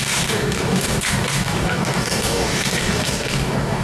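Kitchen knife cutting through a firm slab of fudge and pressing down onto the paper beneath, making scattered short crackling clicks as the blade and paper crinkle.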